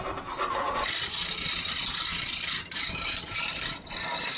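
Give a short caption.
Steel plastering trowel scraping wallpaper off a plastered wall.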